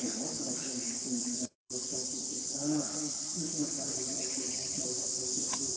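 Steady high-pitched insect chorus of crickets, with lower wavering voices over it. The sound drops out briefly about one and a half seconds in.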